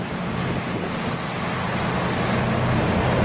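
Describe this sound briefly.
A Class 66 diesel freight locomotive with an EMD two-stroke V12 engine passes, hauling an intermodal container train.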